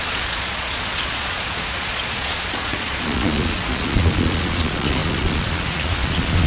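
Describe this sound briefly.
Steady rain falling, with scattered drop ticks.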